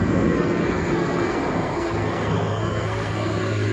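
A steady engine drone: a low hum under a wide rushing hiss, the hum growing stronger in the second half.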